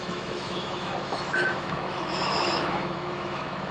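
Steady low engine hum from the vehicle moving the boat trailer through the yard, with a couple of faint brief sounds around the middle.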